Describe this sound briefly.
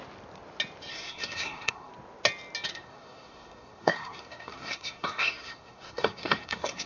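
A steel spade scraping through the ash and coals of a metal fire ring, with a string of sharp metallic knocks and clinks as it strikes the ring and the logs. Some knocks ring briefly.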